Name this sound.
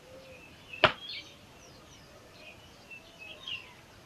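birds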